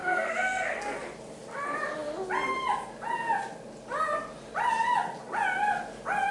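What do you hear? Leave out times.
A newborn puppy crying.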